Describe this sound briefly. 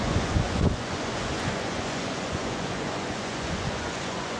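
Ocean surf breaking and washing through whitewater over a rocky shore, a steady rushing.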